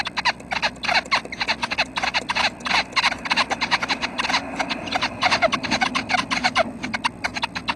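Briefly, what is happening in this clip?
Red-breasted nuthatch nestlings calling inside the nest box.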